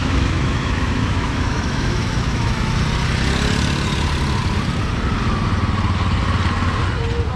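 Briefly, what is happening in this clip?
Street ambience: road traffic running steadily with a constant low rumble, and faint voices of people in the background.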